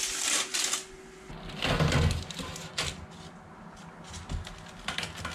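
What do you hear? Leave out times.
Freshly baked seeded knäckebröd (Swedish crispbread) being broken by hand: irregular bouts of dry cracking and snapping.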